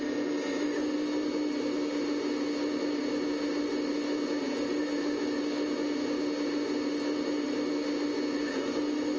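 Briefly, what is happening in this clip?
Hydraulic pump of a 1/14-scale RC hydraulic excavator running steadily, a motor-driven whine whose pitch dips and steps slightly as the boom and bucket are worked.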